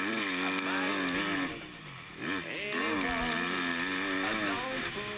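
Motocross bike engine revving hard while ridden, its pitch rising and falling with throttle and gear changes. The throttle is briefly rolled off about two seconds in, then the engine picks up again.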